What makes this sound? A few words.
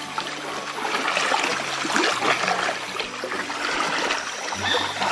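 wading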